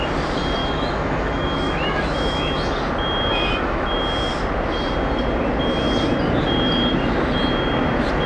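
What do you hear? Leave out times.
Boeing 777-300ER's jet engines giving a steady rumble as the airliner rolls out along the runway after landing and slows to turn off. A vehicle's reversing alarm beeps evenly throughout.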